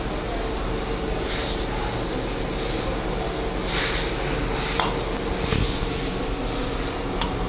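Bubbling contents of a large steel wok sizzling over the burner while a long-handled steel ladle stirs them. The hiss swells in surges each time the ladle sweeps through, with a couple of light clicks of the ladle against the wok.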